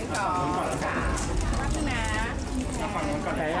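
People talking, with a scattering of sharp clicks typical of press photographers' camera shutters.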